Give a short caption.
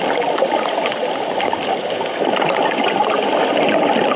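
Underwater sound of a scuba dive: a steady rush of bubbling water full of fine crackling.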